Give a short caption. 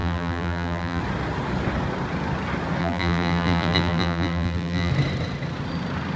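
Heavy demolition machinery working: a high-reach excavator's diesel engine running steadily.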